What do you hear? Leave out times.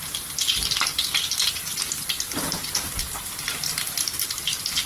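Red-lentil tikka kabab patties shallow-frying in hot oil in a pan: a steady sizzle full of small crackles and pops, with a few louder clicks along the way.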